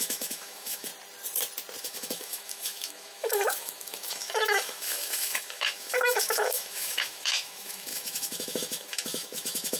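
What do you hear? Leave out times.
Paper towel dampened with acetone being rubbed and wiped over a steel solder-paste stencil, the paper crinkling, in irregular bursts of rustling and scraping with short pauses between.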